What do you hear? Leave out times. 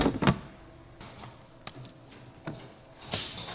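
A run of sharp knocks and clicks as plywood and MDF furniture panels and drawer parts are handled and fitted together, including a metal drawer pull being pressed into its recess. A short hiss comes in late on.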